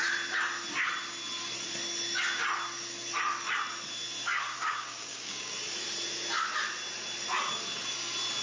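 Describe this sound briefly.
Small corded stick vacuum cleaner running with a steady motor whine while a chihuahua barks at it in short bursts, again and again.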